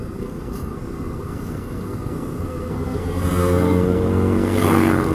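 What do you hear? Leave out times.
A 1998 Honda VFR800's V4 engine pulls hard under acceleration. The revs sweep up several times.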